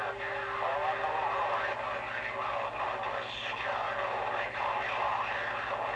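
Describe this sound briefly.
A distant CB station's voice coming in strongly over a CB radio receiver's speaker, too distorted for the words to be made out, over a steady low hum. The operator takes the station to be running a little kicker, a linear amplifier.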